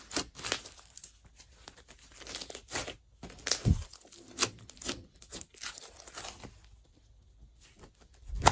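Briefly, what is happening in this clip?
Hands folding, stretching and pressing a large mass of glossy slime, making sticky crackling pops and squelches. The sound comes in bursts of quick clicks with short quieter pauses between them.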